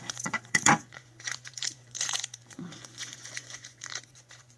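A plastic blind-bag wrapper being torn open and crinkled by hand: a run of irregular crackles, with a louder tear about a second in.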